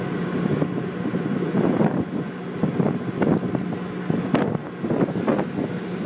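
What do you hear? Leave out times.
Engine generator powering induction stripping equipment, running with a steady hum.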